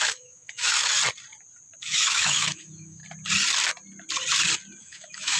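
Radio-controlled off-road crawler truck driving in short spurts over loose dirt and twigs: about six half-second spells of crunching, scraping tyre noise with quiet gaps between them.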